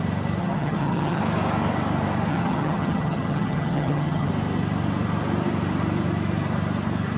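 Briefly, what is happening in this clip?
Suzuki Cappuccino's K6A turbocharged three-cylinder engine idling steadily through an aftermarket muffler.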